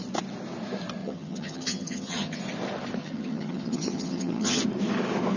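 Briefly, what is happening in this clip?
A hand scooping coarsely pounded sesame seeds out of a stone mortar into a steel bowl: gritty scraping and rustling, with a few sharp clicks along the way.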